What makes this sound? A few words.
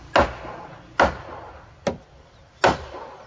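wooden mallet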